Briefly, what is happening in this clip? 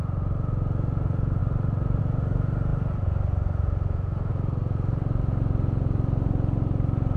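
Royal Enfield Hunter 350's single-cylinder engine running steadily while the motorcycle cruises, heard from the rider's seat, its note shifting slightly a few times with the throttle.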